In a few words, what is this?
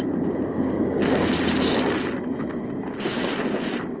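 wind noise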